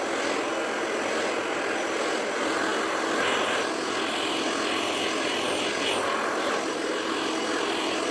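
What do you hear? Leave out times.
Handheld hair dryer with a concentrator nozzle running steadily, blowing air with a constant motor hum.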